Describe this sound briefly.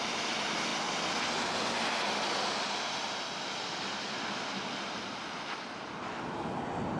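Heavy trucks passing one after another on a rain-soaked road: a steady hiss of tyres on wet asphalt over the low hum of diesel engines, rising and falling as each goes by.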